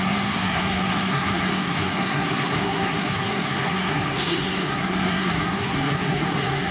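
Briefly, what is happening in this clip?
Heavy road-construction machine's diesel engine running at a steady drone.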